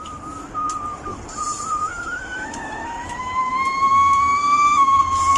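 Ghillie Kettle's spout whistle sounding as the water comes to the boil: a single whistle that wavers, then climbs steadily in pitch and grows louder, joined about halfway through by a second, lower rising tone. It cuts off suddenly near the end with a rush of steam hiss.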